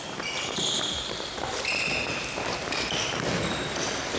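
Handball drill on an indoor court: a ball bouncing and smacking into hands, running footsteps, and several short squeaks of shoes on the hall floor, echoing in a large sports hall.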